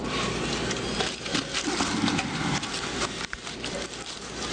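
Aluminum foil crinkling and rustling steadily as hands press and handle a foil-wrapped springform pan, with many small crackles.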